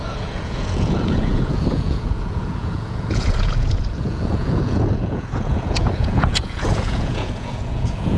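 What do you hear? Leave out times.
Wind buffeting an action camera's microphone: a loud, low, rumbling rush that swells and eases with the gusts.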